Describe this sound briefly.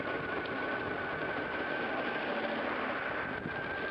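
A bicycle rolling along a paved path at a steady speed: a rough rolling noise with a steady high whine that holds nearly the same pitch throughout.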